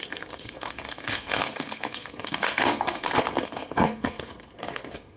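Foil trading-card pack crinkling and crackling as it is torn open at its crimped seal and the cards are pulled out; the crinkling stops shortly before the end.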